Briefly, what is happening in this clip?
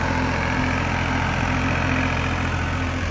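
New Holland 3630 tractor's diesel engine running steadily under heavy load while pulling a disc harrow through deep, loose soil.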